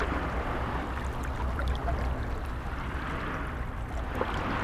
Mediterranean Sea, Saintes-Maries-de-la-Mer, Frankreich - Waves on the breakwater
Mediterranean sea, lapping on the shore on a calm evening. from the shore people and cars can be heard. Binaural recording. Artificial head microphone set up on some rocks on a breakwater, about 2 meters away from the waterline. Microphone facing north east. Recorded with a Sound Devices 702 field recorder and a modified Crown - SASS setup incorporating two Sennheiser mkh 20 microphones.
France métropolitaine, France, 18 October 2021, ~19:00